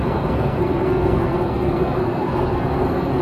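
Steady running noise of a passenger train in motion, heard inside the carriage, with a steady hum under the even rush.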